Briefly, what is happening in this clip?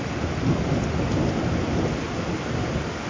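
Heavy rain falling steadily on a puddled yard.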